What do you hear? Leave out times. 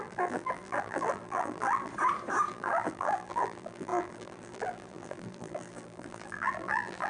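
Two-week-old pit bull puppies squeaking and whimpering while nursing.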